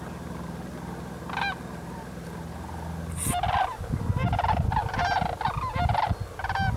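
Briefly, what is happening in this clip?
Sandhill cranes calling: a few spaced rolling calls.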